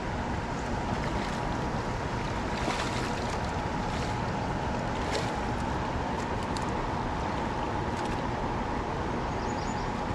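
Steady rush of river water below a dam, with a few brief splashes from a hooked smallmouth bass thrashing at the surface.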